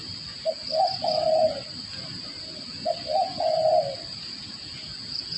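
Spotted dove cooing: two phrases about two seconds apart, each a couple of short notes running into a longer coo, over a steady high insect drone.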